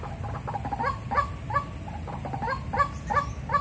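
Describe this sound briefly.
White-breasted waterhen calling.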